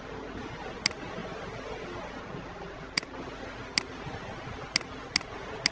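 Computer mouse clicking six times, single sharp clicks a second or two apart with the last three closer together, over a steady low hiss of room noise.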